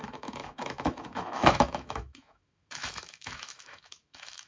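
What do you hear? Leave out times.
A cardboard toy box handled with knocks and scraping.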